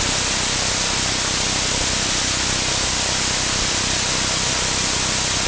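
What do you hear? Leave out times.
Steady static hiss, brightest in the treble, with a faint steady hum tone underneath and no distinct sounds of handling or carving.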